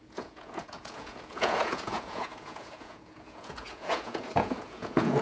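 Rummaging in a cardboard box: packing material rustling and crinkling, with a few sharp knocks as faucet parts are handled and lifted out.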